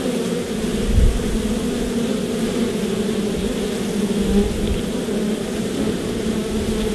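Many honey bees buzzing steadily at a hive entrance: a continuous low hum with a higher overtone. A brief low rumble comes about a second in.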